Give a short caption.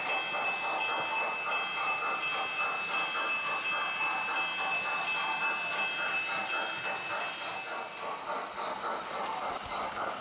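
MTH-built Lionel Blue Streak #265E O-gauge model steam locomotive and coaches running on three-rail track, with a rapid, steady clatter of the wheels on the rails.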